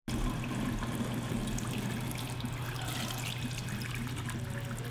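Water running from a washroom sink faucet onto hands in the basin, cutting in suddenly just after the start, over a steady low hum.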